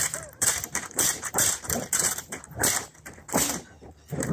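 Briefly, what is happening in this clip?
A harnessed dog tugging hard against a bungee toward a bite toy.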